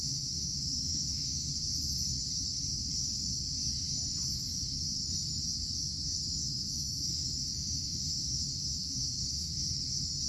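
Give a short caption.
Steady, unbroken chorus of insects, a high shrill band, over a low steady rumble.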